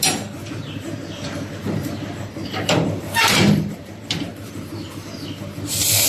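Wrought-iron grille door being handled and fastened by hand: a few clanks and knocks of the metal, the loudest about three and a half seconds in, and a short hissing scrape near the end.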